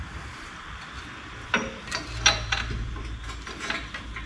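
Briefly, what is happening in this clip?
Scattered light metallic clicks and taps from hand work at the exhaust manifold of a Minneapolis-Moline G900 tractor engine, as fasteners are fiddled into place.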